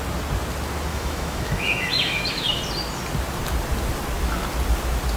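Woodland ambience: a constant low rumble, a short bird call of rising stepped notes about one and a half seconds in, and a steady high-pitched buzz or trill that starts suddenly near the end.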